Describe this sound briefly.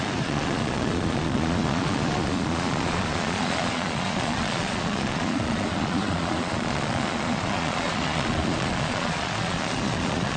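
Surf breaking on a beach: a steady, loud wash of waves with no let-up.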